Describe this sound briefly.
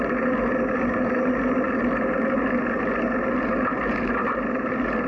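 Steady rolling drone of a bicycle riding on a paved trail, tyre and frame vibration carried to a bike-mounted camera.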